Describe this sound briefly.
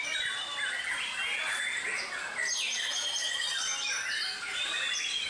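Several caged white-rumped shamas (murai batu) singing at once. Their fast, varied phrases overlap in a dense, unbroken tangle of whistles sliding up and down and rapid trills.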